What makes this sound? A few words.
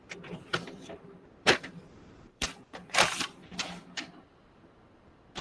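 whiteboard marker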